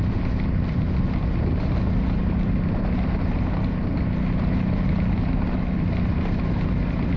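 A vehicle's engine running at a steady speed under way, with a constant low hum and road noise.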